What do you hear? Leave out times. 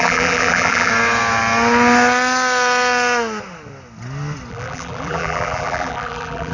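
Snowmobile engine revving up and easing off again and again as the sled plows through deep powder, with about four surges.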